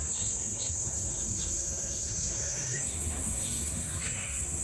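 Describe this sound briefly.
Steady high-pitched drone of summer cicadas, with faint short chirps scattered through it.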